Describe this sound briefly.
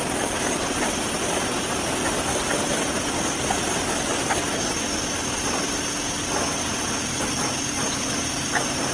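A motor runs with a steady hum.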